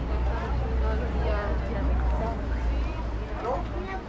Plaza Salvador Allende, Valparaíso, Chile - market soundwalk
market at Plaza Salvador Allende, soundwalk at afternoon
(Sony PCM D50)
Valparaíso, Región de Valparaíso, Chile